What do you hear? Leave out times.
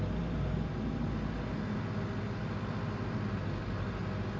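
City bus engine running steadily under way.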